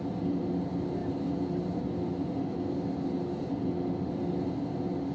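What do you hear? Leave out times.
Steady hum of an electric train standing at a platform, heard from inside the driver's cab.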